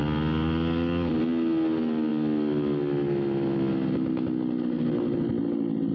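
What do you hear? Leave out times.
Bajaj Pulsar NS200's single-cylinder engine through an SC Project aftermarket exhaust while riding.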